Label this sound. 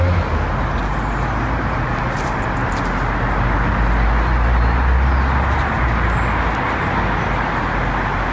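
ambient noise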